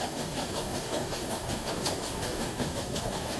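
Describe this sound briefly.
Steam train hauled by Bulleid West Country class 34092 Wells, running with a fast, even rhythm of beats and wheels clattering on the rails, heard from on board the train.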